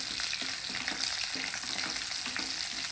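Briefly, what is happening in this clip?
Peeled shallots sizzling in hot sesame oil in a stainless steel kadai, stirred with a wooden spatula that scrapes the pan in quick, repeated strokes over a steady frying hiss.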